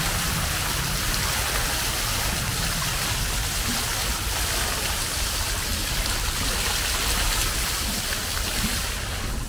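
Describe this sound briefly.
Steady rush of running water, with a low rumble underneath.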